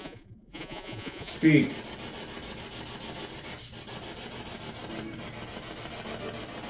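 Spirit box scanning through radio stations, giving a steady static hiss that cuts out briefly near the start.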